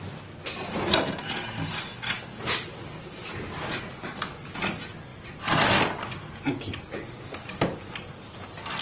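Irregular handling noises of a steel cable being threaded through the wooden lever arm and bench of a homemade spot welder: scattered knocks, clicks and rubbing of wood and wire, with a louder noise lasting about half a second roughly five and a half seconds in.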